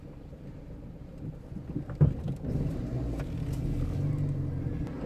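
Heavy truck's diesel engine running with a steady low hum that grows louder from about halfway through. There is a single sharp knock about two seconds in.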